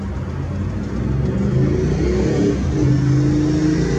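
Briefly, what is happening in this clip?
A motor vehicle's engine accelerating as it passes.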